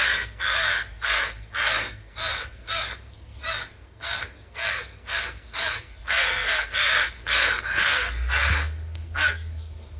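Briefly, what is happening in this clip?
Several crows cawing in alarm.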